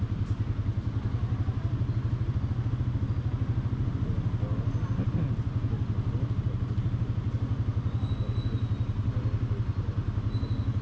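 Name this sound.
motorcycle engine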